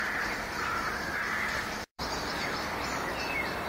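Crows cawing, harsh calls roughly a second and a half apart, over a faint steady high chirring, with a short bird chirp later on. The sound cuts out completely for an instant about halfway through.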